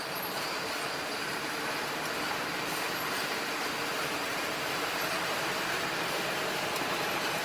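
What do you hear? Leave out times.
Busy city street ambience: a steady wash of traffic noise from cars, trucks and motorbikes.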